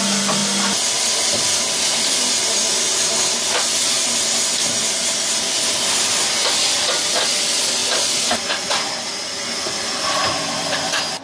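Steady hiss with scattered small clicks and taps as fingers press a strip of vinyl sticker onto a painted wooden model. The hiss cuts off abruptly near the end.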